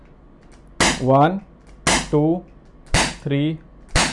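Crosman SNR357 CO2 revolver firing BBs: four sharp shots about a second apart.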